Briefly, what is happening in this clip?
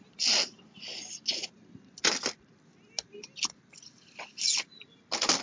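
Close-up sounds of eating boiled crawfish: irregular bursts of slurping and chewing.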